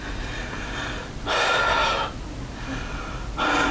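A man breathing hard from push-up exertion: a long, loud breath about one and a half seconds in and a shorter one near the end.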